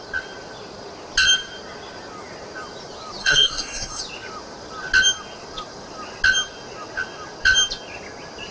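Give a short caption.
Bare-throated bellbird calling.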